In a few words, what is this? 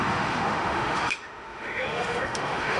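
baseball bat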